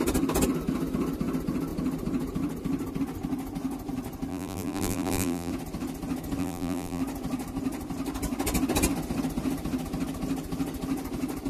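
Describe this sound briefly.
Small narrow-gauge diesel locomotive's engine running steadily, heard close from the driver's seat as it moves slowly along the track, with a few short clanks now and then.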